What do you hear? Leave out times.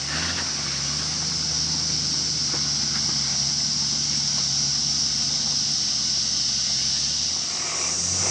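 Toyota Land Cruiser 80 Series 4.2-litre turbo-diesel engine working hard as the truck crawls up a steep rock climb, its revs rising and falling with the throttle.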